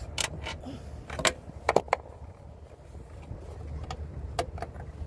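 Scattered light clicks and taps of a screwdriver being handled and set down during the capacitor swap, the loudest a quick double click about one and a half seconds in, over a low rumble of wind on the microphone.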